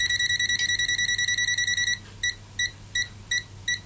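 MILESEEY MC616 multimeter's buzzer sounding its non-contact voltage (NCV) alarm: a steady high beep, which about two seconds in breaks into short quick beeps, about three a second. It signals mains voltage detected in the nearby cable.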